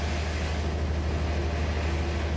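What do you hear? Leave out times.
Vertical band sawmill running with a steady heavy motor hum while its blade cuts lengthwise through a gayam log.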